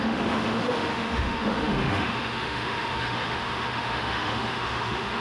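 A 1/6-horsepower submersible utility pump running steadily with a low hum as it circulates vinegar solution through an electric tankless water heater for descaling. Water rushes back from the return hose into the bucket.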